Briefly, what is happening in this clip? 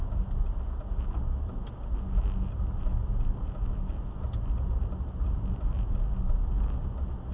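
Car driving slowly on snowy streets, heard from inside the cabin: a steady low rumble of engine and tyres with a few faint clicks now and then.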